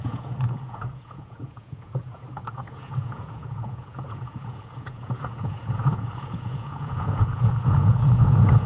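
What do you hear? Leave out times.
Sea water rushing and splashing against a sit-on-top kayak's hull as it is paddled out through breaking surf.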